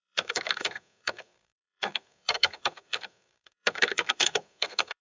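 Computer keyboard typing clicks in five quick bursts separated by dead silence, stopping a little after five seconds in.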